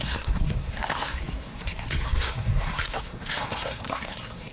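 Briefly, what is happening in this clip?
Hands squelching and sloshing through thick wet mud.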